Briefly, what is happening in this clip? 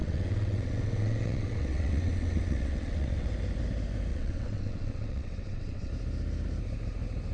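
Adventure motorcycle engine running at low speed on a sandy dirt track, its note swelling and easing with the throttle, with clatter from the rough surface.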